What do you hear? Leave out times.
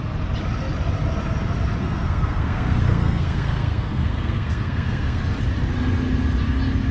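City street traffic: a steady rumble of passing motorbikes and cars, with faint voices underneath.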